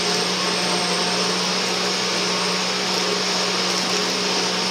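A motor-driven appliance running steadily: an even noise with a low, unchanging hum.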